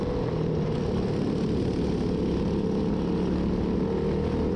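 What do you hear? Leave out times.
Predator 212 non-hemi single-cylinder kart engine with an aftermarket exhaust and its governor disabled, running hard at high revs, its pitch rising and dipping again and again as the kart laps the dirt oval.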